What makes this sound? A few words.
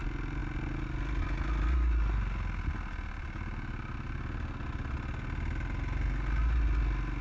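vehicle engine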